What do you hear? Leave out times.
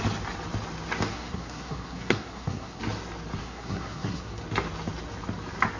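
A utensil and vegetables clicking and tapping irregularly against a nonstick frying pan as string beans, potatoes and carrots are stirred, over a steady low hum.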